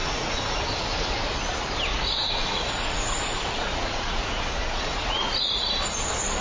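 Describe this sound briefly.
A rocky forest stream running over stones in a steady rush.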